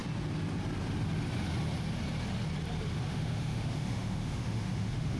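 Motorcycle engine running low and steady as a motorcycle rides slowly past on the street.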